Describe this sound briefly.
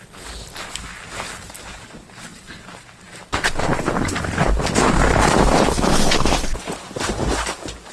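Footsteps crunching in deep snow and snow-laden spruce branches rustling and scraping as they are hauled away.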